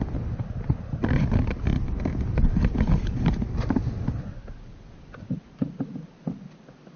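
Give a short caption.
Airedale Terrier puppies moving about right at the microphone.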